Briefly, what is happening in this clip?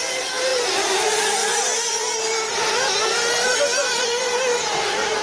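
Several 1/8-scale four-wheel-drive RC buggies racing, their small nitro engines making a high-pitched buzz that keeps rising and falling as they rev and back off.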